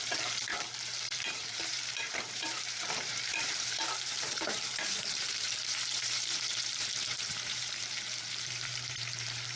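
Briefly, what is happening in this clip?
Chopped onions, red chilli and curry leaves sizzling in hot oil in a nonstick pan, a steady frying hiss.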